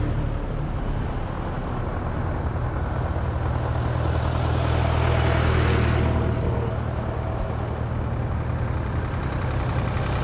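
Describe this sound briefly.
Vintage tractors driving past one after another close to the microphone.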